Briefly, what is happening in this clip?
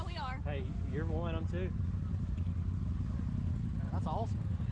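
Side-by-side (UTV) engine idling steadily under people talking.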